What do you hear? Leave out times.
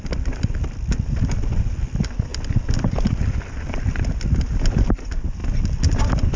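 Mountain bike clattering down a rocky singletrack: tyres crunching over loose stone, with a steady stream of irregular sharp knocks and rattles from the bike as it hits rocks.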